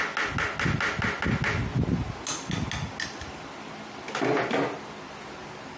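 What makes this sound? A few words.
sieve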